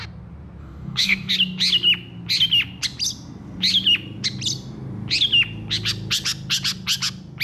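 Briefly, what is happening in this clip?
Caged long-tailed shrike singing an agitated, rapid run of sharp, high, downward-slurred notes in quick bursts.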